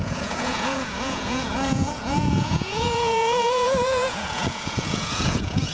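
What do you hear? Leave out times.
Several radio-controlled model cars racing, their motors whining and sweeping up and down in pitch as the throttle is worked.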